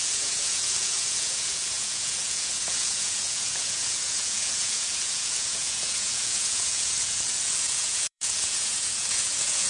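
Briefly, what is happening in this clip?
Thin strips of beef sizzling as they brown in oil in a frying pan.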